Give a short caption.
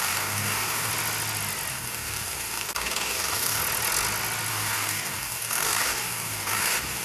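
A diesel tractor engine sound running at a steady, rhythmic chug, with engine noise continuing throughout and repeating at short, even intervals.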